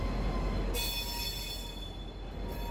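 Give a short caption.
Train hauled by diesel locomotives A66 and N464 rolling slowly along a platform: a low steady diesel rumble.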